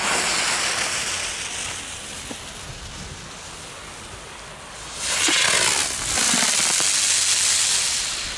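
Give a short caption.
A small firework hissing as it burns and throws sparks.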